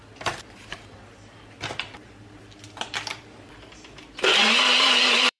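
A few light knocks and clicks as the plastic cup and scoop are handled, then a NutriBullet blender's motor starts near the end and runs loudly for about a second, blending a shake with ice, before cutting off suddenly.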